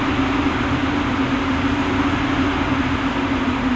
Saturday, noon, Mauerweg (former Berlin wall area), Wohlgemuthstr., demolition of garages, reflections and drone of excavator
(SD702, Audio Technica BP4025)